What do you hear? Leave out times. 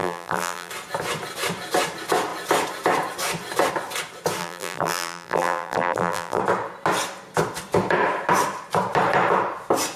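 Chef's knife rapidly chopping red pepper and parsley on a wooden cutting board.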